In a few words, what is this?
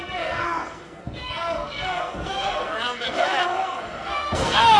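wrestling ring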